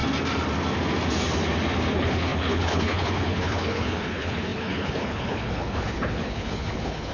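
Diesel locomotive of a heavy iron-ore train running as the train rolls along the track: a steady low engine drone under the rumble and noise of the wagons, with a short hiss about one and a half seconds in.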